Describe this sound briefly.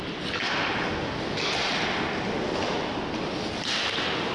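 Ice hockey play on a rink.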